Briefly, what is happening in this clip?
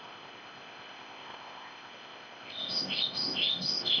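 A small bird chirping.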